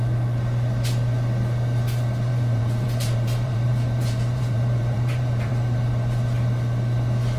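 Loud, steady low hum with a few faint, scattered clicks over it.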